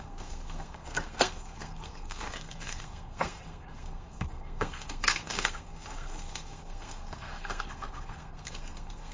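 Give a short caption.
Irregular crinkling and sharp clicks of foil trading-card packs and cards being handled, over a faint steady tone.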